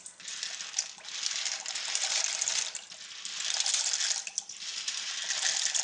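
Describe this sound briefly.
Dry elbow macaroni pushed by hand off a plate into a steel pot of hot water: the pieces rattle off the plate and splash into the water, in several waves with short gaps.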